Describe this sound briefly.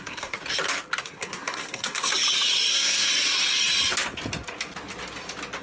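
Chain-driven drawing machine pulling brass strip.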